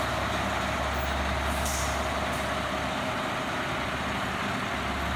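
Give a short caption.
Fire trucks' diesel engines running as a fire engine and a Pierce heavy-rescue truck pull forward, the low rumble swelling now and then. Several short air-brake hisses.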